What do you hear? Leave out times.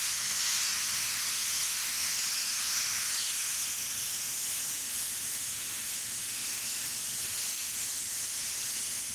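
Compressed air hissing steadily through a Raptor bed-liner spray gun as it sprays the textured coating onto a pickup's bed panel.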